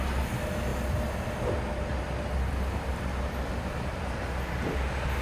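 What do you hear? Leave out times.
Passenger train rolling slowly over the rails, a steady rumble heard from on board.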